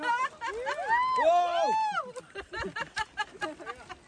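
Several people shrieking and calling out excitedly in overlapping high calls that rise and fall, for about the first two seconds. After that comes a run of quick, sharp clicks and taps.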